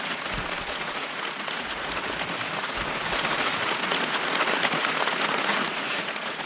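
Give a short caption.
Portable gas cartridge stove burning.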